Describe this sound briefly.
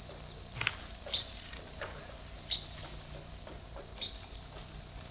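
Insects singing in a steady, high-pitched drone that never breaks.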